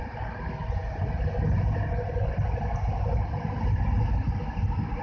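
Steady low rumble of a moving passenger train heard from inside the carriage, with a faint steady hum over it.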